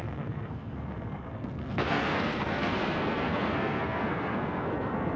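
Underwater explosion of a torpedo warhead set off with a demolition charge at sea: a deep, steady rumble and the rushing of the water column thrown up from the surface. A brighter wash of spray noise sets in about two seconds in.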